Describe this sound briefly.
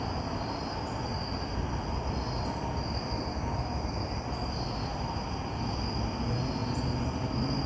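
Outdoor insect chorus: a steady, pulsing high trill of crickets.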